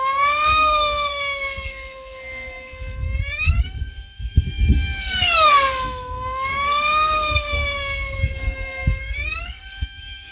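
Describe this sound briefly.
Electric F3E pylon-racing model aircraft whining at high speed.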